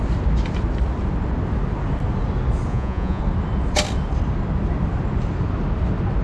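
Steady low rumble of background noise in the station, with one short, sharp click or swish about three and a half seconds in.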